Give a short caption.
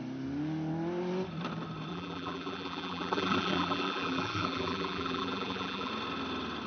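A small sports car's engine revving up and down again and again as it weaves through a cone slalom.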